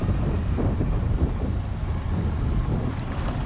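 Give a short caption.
Wind rushing over the microphone of a moving vehicle, with engine and road noise from the rough dirt road underneath.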